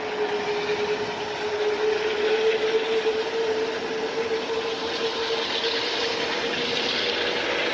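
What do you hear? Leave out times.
Jet engines of a four-engine airliner running.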